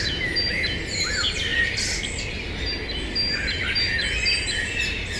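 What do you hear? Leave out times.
Ambient birdsong: several small birds chirping and calling over a light steady hiss.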